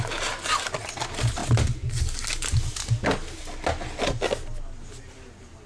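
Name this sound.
card pack wrapper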